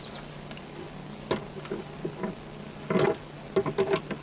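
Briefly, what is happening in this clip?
Irregular light clicks and metallic ticks of locking pliers and lock hardware as the retaining nut is tightened onto a cylinder lock in an RV baggage door.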